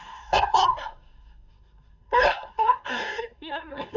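A woman laughing hard: two sharp, loud gasping bursts about half a second in, a break of about a second, then a fresh run of laughter.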